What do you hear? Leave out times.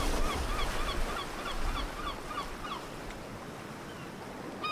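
Harbor water washing and lapping steadily.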